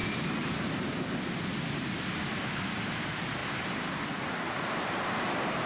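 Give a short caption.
Harrier jump jet's Pegasus turbofan spooling up for a vertical take-off. A high whine climbs, holds steady.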